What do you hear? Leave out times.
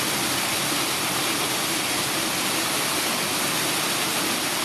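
Steady, unchanging rushing noise with a low hum running through it.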